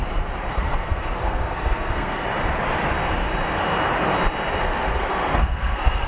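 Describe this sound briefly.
Airbus A380's four Rolls-Royce Trent 900 turbofans running steadily at taxi power as the airliner rolls past.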